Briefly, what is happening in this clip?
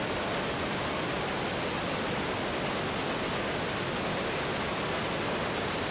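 Waterfall cascades of the Krka River rushing, a loud, even water noise.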